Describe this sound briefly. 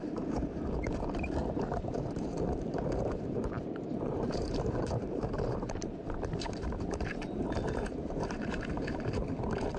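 Muffled rushing and churning of river water with scattered knocks and scrapes, as picked up by a camera in a waterproof housing taped to a magnet being dragged through the water.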